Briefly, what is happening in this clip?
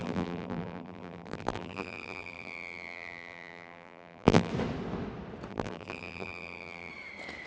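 Mascletà firecrackers going off.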